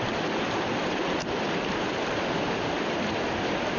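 Shallow river riffle rushing steadily over rocks, with one faint click about one and a half seconds in.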